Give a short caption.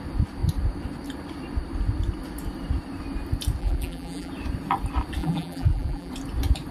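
Close-miked wet eating sounds: a bare hand squishing and mixing rice with thin curry on a steel plate, and chewing with a full mouth, with scattered small clicks over a steady low hum.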